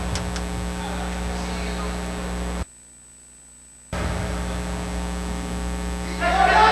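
Steady electrical mains hum on the recording, with a faint hiss above it. It cuts out for about a second around two and a half seconds in, then returns. Voices come in near the end.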